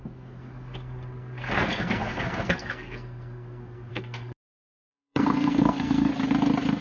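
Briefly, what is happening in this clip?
Yamaha F2.5 single-cylinder four-stroke outboard on its test run after a carburetor clean: repeated short loud bursts over a low steady engine note as it is started and worked. After a brief break the engine runs steadily and louder with its leg churning water in a test tub.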